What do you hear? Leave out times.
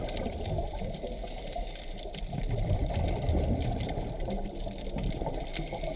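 A scuba diver's regulator breathing underwater.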